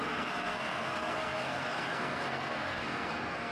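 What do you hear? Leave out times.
The ferry Blue Star Paros manoeuvring into harbour: a steady roar of its engines and propeller wash.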